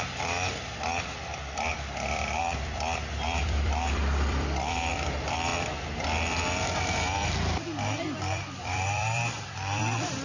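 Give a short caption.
Backpack two-stroke brush cutter running, its engine revving up and down over and over as it cuts weeds.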